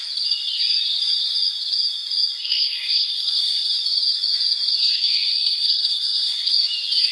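Insect chorus: a steady, high-pitched pulsing trill, with a short falling chirp that comes four times, about every two seconds.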